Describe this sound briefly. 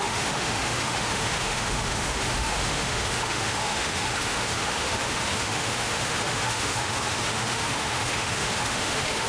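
Steady thunderstorm rain, an even hiss with scattered small ticks of drops striking close by.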